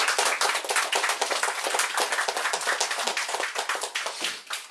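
Small audience clapping, the applause thinning out and dying away near the end.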